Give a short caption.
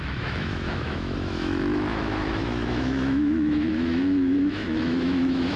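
Motocross bike engine revving hard on a lap of the track, its pitch rising and falling constantly as the throttle is worked through shifts, jumps and corners.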